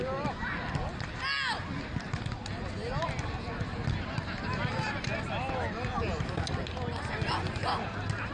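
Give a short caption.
Indistinct voices of players and people around them at a beach volleyball game, with short sharp smacks from time to time, typical of hands hitting the volleyball, over steady outdoor background noise.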